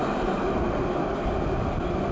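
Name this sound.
tram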